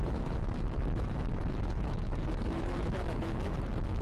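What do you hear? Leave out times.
Steady, loud wind noise on the microphone of a camera riding on a moving motorcycle, mixed with the rush of the ride at road speed.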